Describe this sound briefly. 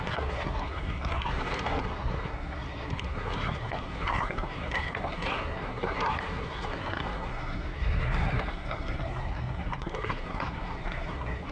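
Wind buffeting the microphone and small waves lapping against shoreline rocks, with scattered small clicks and knocks from handling a baitcasting rod and reel.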